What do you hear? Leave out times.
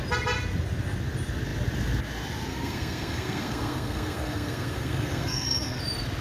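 Street traffic with a steady rumble of motorcycle and car engines, mixed with people talking all around.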